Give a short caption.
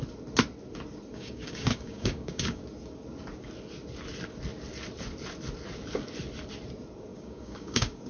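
Gloved hands rubbing and pressing foil tape down over a flexible foil duct joint, a faint crinkling rustle broken by scattered sharp clicks.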